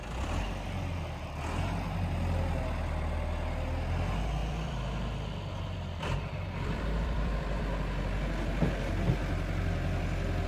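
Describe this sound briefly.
Massey Ferguson 385 tractor's four-cylinder diesel engine labouring under heavy load as it hauls a brick-laden trolley through deep sand, its revs rising and falling.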